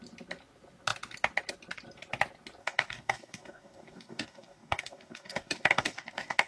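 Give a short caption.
Typing on a computer keyboard.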